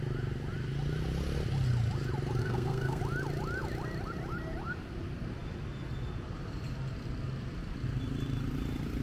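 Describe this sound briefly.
Steady city street traffic noise from passing vehicles, including a jeepney.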